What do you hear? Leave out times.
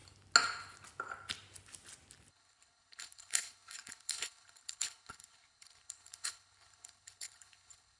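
Slime squeezed and pressed by hand into glossy slime.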